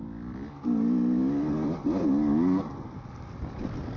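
Enduro dirt bike engine under way, heard from the rider's seat: the throttle opens about a second in, revs hold high, rise and fall through a couple of blips, then back off and run rougher and quieter near the end.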